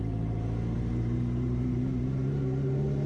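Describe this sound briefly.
Racing motorcycle engine heard from onboard at speed.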